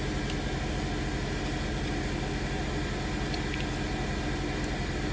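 Steady, even motor hum with fixed low tones, running unchanged throughout. A few faint small clicks sound over it.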